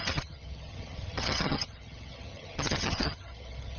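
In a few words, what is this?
welding arc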